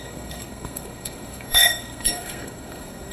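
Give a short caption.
Metal fork clinking against a glass mixing bowl while stirring meat: three short ringing clinks.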